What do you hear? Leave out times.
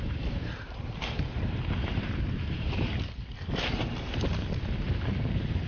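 Wind rushing over the microphone while riding a mountain bike fast down a dirt singletrack, with the bike rattling over the trail and a few sharp knocks from bumps.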